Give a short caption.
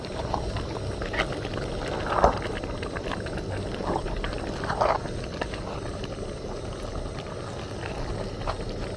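Pot of vegetable soup bubbling on the boil, a steady simmer with scattered pops.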